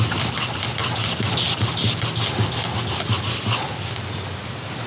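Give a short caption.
A knife blade rubbed back and forth flat on a wet 6,000-grit Japanese waterstone, a soft repeated scraping as the secondary edge is polished.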